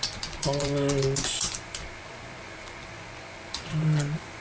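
A few faint, scattered clicks of a computer keyboard, struck now and then rather than in a steady run of typing.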